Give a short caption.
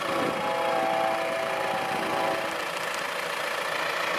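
Mahindra Roxor's four-cylinder turbo-diesel engine idling steadily.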